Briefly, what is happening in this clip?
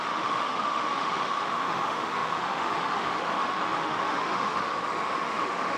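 Handheld gas torch burning with a steady hiss, its blue flame worked around an AR-15's flash hider to heat the threads and break down the thread locker.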